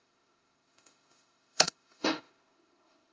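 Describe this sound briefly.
Computer keyboard and mouse clicks: many faint scattered clicks.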